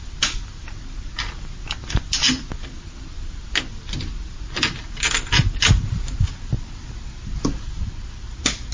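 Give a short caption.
Scattered light clicks and knocks of a plastic wall-switch module being handled and pushed into a wall box.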